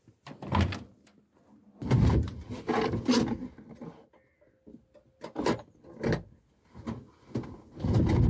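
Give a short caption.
Irregular clunks, knocks and scraping as a Star 200 truck's cab door and the hinged metal engine cover inside the cab are handled and the cover is lifted open.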